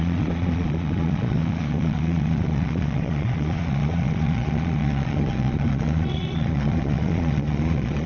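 Auto-rickshaw engine running steadily as it drives along, heard from inside the cab. The sound drops out briefly near the end.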